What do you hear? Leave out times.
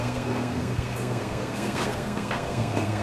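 Restaurant room tone.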